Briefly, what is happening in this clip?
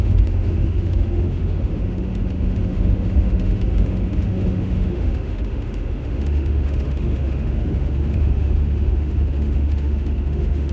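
Car driving on a wet road, heard from inside the cabin: a steady low drone of engine and tyres, its hum shifting a few times as the speed changes.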